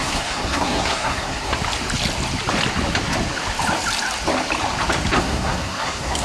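Small rowboat being rowed along a river: water sloshing and splashing with scattered short knocks from the oars, a sharper one about halfway through, and wind rumbling on the microphone.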